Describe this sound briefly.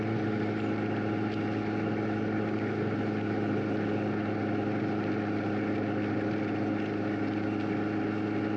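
A vehicle's engine running steadily at an even speed, its pitch stepping slightly a few times.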